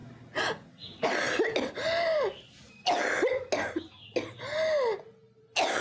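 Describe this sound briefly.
A sick woman coughing in repeated harsh fits, about five bursts with strained, voiced catches between them.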